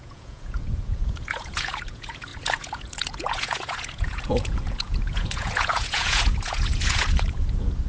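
Shallow field water splashing and sloshing in short, repeated bursts as hands work through it for fish, over a steady low rumble.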